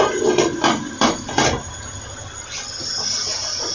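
Aluminium pressure cooker lid being fitted onto the pot: four or five metal clanks and scrapes in the first two seconds. A faint steady high-pitched tone comes in about three seconds in.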